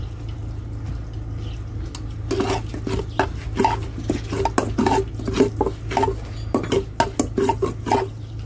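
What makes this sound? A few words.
pouring liquid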